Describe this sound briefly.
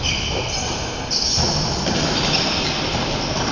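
Steady sports-hall din during a youth indoor match.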